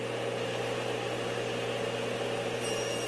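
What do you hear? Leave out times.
Shop dust collector running steadily, its motor just at full speed.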